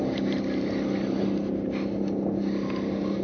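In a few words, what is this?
machine hum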